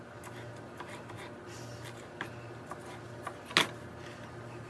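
Chef's knife tapping on a wooden cutting board while slicing bell peppers: a few soft scattered taps and one sharper knock near four seconds in, over a faint steady low hum.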